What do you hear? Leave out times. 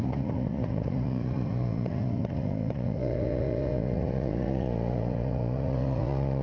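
Small commuter motorcycle engine running under way in traffic: its pitch climbs as it accelerates and drops suddenly several times as the rider changes gear or backs off, over steady wind rush.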